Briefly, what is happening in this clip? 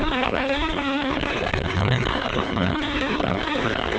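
Model airplane's motor and propeller heard from a camera on board: a loud, steady drone holding one pitch, over a heavy rush of wind noise.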